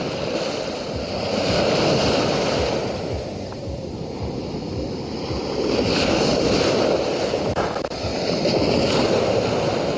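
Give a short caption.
Small, choppy sea waves breaking and washing up over a sandy beach at the water's edge.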